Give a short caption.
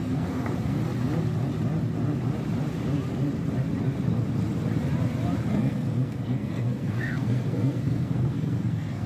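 Surf washing on the shore under a steady engine drone from jet skis out on the water, with voices of people in the sea calling out now and then.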